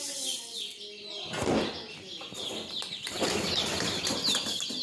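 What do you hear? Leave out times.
A feeding flock of chickens and pigeons.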